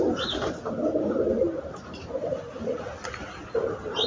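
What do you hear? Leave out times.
Domestic pigeons cooing softly in repeated short calls, with a few brief high chirps from small birds.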